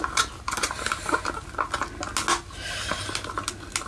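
Light clicks, ticks and scrapes of a stir stick knocking against a clear plastic cup as epoxy resin is stirred, with the crinkle of a gloved hand gripping the cup. One louder click comes about two and a half seconds in, followed by a short stretch of soft scraping.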